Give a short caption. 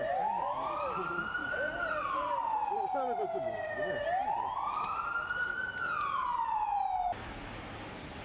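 A vehicle siren wailing.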